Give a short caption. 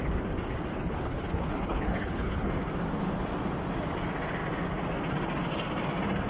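Victorian Railways R class 4-6-4 steam locomotive R707 working a passenger train, its exhaust and running noise growing steadily louder as it approaches.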